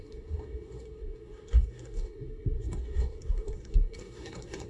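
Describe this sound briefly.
Cake flour being sifted through a metal mesh sieve into a glass bowl, the sieve tapped in a run of quick even ticks.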